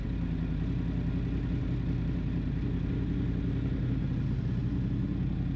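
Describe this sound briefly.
Yamaha MT-10's crossplane inline-four engine idling steadily just after start-up.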